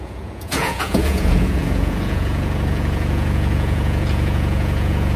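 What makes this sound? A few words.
vehicle engine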